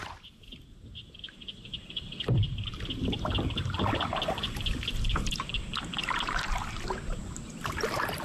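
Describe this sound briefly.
Kayak paddling on calm water: the paddle blades dip and pull through the water in irregular splashes, with water dripping off the blades.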